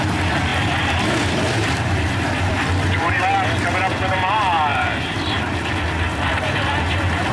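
A pack of IMCA Modified dirt-track race cars' V8 engines running steadily as they circle the oval together, with an indistinct voice mixed in.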